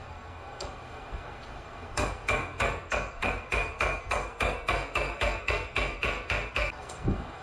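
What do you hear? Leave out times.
Hammer blows on steel at a car's brake caliper, working on a stripped bleeder valve.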